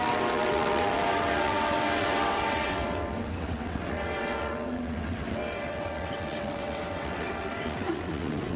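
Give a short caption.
Freight train's lead diesel locomotive sounding its horn as it passes close.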